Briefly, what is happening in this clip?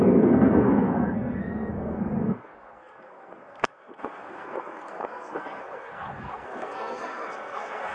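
Jet noise from an F-4F Phantom II's twin J79 turbojets flying low display passes.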